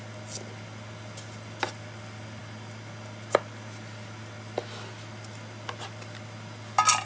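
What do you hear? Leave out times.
A kitchen knife taps a cutting board a few times, well spaced, while slicing garlic cloves.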